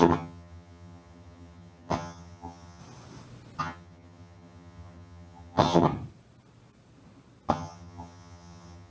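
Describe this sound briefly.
Pneumatic valves on a training rig clacking as they are worked by hand, with short hisses of compressed air exhausting and the single-acting cylinder knocking at the ends of its stroke.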